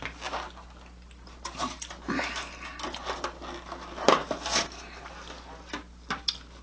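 Clear plastic takeout clamshell being handled and snapped open, with scattered clicks and crackles and some clatter of dishes on the table; the sharpest snap comes about four seconds in.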